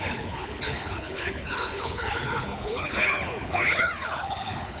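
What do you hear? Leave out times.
A basketball dribbling on a hardwood gym floor.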